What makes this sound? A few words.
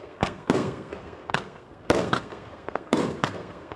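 fireworks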